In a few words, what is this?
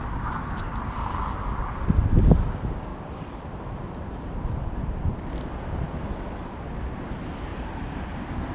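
wind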